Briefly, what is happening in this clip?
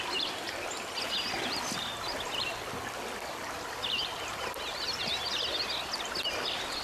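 Shallow river running over rocks, with many birds chirping throughout.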